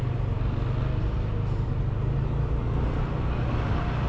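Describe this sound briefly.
A car driving slowly along a street: a steady low engine and road rumble.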